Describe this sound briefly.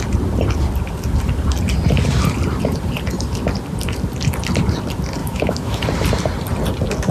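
Two cats chewing and biting dried anchovies off a plate, a faint run of small irregular clicks and crunches.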